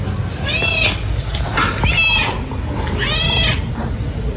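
A cat meowing three times, about a second apart. Each meow is a short, high-pitched call that rises and falls.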